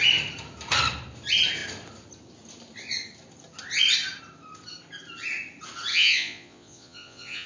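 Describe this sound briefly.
Cockatiels calling in a cage.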